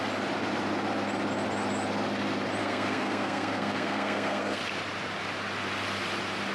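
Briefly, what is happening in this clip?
Steady low drone of ships' diesel engines over the wash of water.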